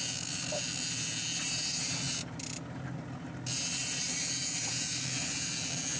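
Boat motor running with a steady low drone, under an even hiss of wind and water.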